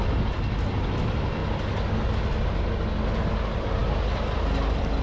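Vintage city bus driving slowly past at close range, its engine running steadily.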